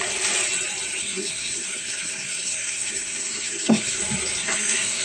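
Tap water running steadily into a stainless steel sink and splashing onto a plastic-wrapped foam tray of prawns, with one sharp knock about three and a half seconds in.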